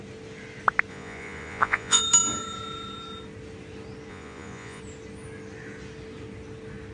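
A small metal bell is struck twice in quick succession and rings out, fading over about a second. It follows four very short high chirps, and a steady low hum runs underneath.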